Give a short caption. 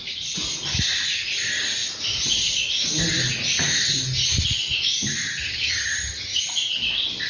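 Swiftlets chirping.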